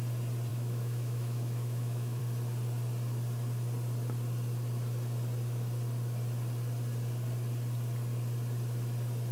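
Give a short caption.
Montgomery Ward (Evergo) ceiling fan running with a steady low motor hum.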